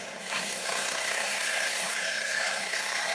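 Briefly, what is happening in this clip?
Scroll saw running, its blade cutting through plywood: a steady motor hum under the rasping noise of the cut.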